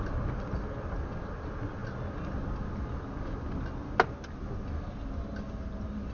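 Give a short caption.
Road and engine noise inside a moving car's cabin.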